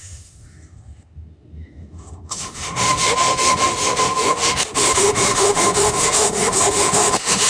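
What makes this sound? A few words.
belt grinder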